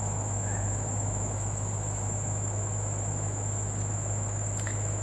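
Crickets chirring steadily as one unbroken high-pitched chorus, over a low steady hum.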